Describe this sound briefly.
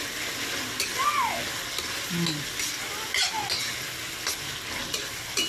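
Eggplant and oyster sauce sizzling steadily in a stainless steel wok while a metal spatula stirs them, scraping and clicking against the pan many times throughout.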